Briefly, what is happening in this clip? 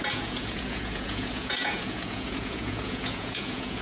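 Vegetables and shrimp sizzling steadily in a frying pan, with a few sharp clacks of metal tongs against a pot.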